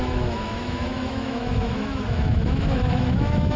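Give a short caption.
Electric quadcopter's motors and propellers whirring inside a foam ducted shroud, the pitch rising and falling constantly as the craft is pushed about by wind, with wind rumbling on the microphone.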